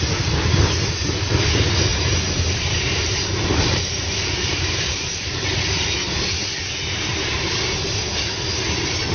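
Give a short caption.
Coal cars of a freight train rolling steadily past on steel wheels, with a high-pitched wheel squeal from the rails coming and going.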